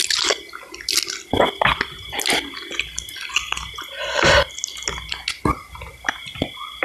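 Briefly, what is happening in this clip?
Close-up wet chewing and mouth smacks from a person eating soft ayam ingkung chicken with sambal, in quick irregular clicks.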